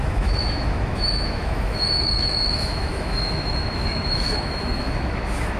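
A high, thin squeal on one steady pitch: two short squeaks about half a second in, then one held for about three and a half seconds, stopping near the end, over a steady low rumble.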